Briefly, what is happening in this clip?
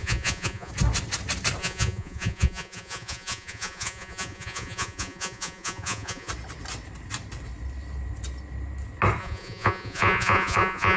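Kitchen knife finely chopping onion on a cutting board.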